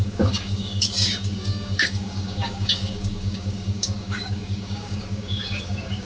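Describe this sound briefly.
Hot mustard oil in a kadai crackling with scattered small pops and spits as whole spices (bay leaves and a dried red chilli) are tempered in it, over a steady low hum.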